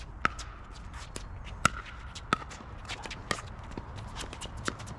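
A doubles pickleball rally: paddles strike a hollow plastic pickleball in sharp, ringing pocks, about five loud ones roughly a second apart. Fainter ball bounces and shoe scuffs on the hard court fall between them.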